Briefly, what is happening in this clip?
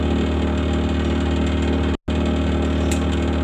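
Steady low hum of a running appliance, made of several even tones.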